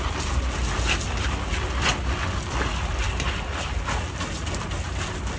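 Water spraying from a garden hose nozzle onto patio chairs and a table: a steady hiss of spray with irregular spattering as it hits them.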